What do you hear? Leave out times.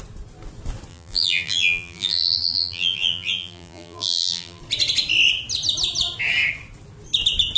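Asian pied starling (jalak suren) singing loudly: a long run of short, high-pitched chattering and whistled notes in bursts, with brief pauses between phrases.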